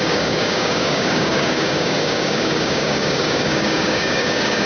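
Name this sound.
CNC router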